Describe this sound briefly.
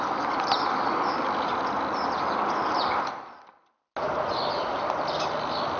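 Outdoor garden ambience: small birds chirping repeatedly over a steady background hiss.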